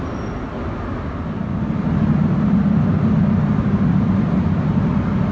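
Steady low rumble of subway-station ambience with no distinct events, growing louder about one and a half seconds in.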